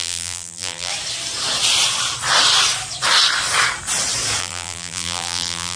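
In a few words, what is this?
rice grain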